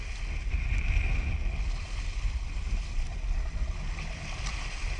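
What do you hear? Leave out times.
Wind buffeting the microphone and water rushing alongside a boat in rough seas, a steady low rumble.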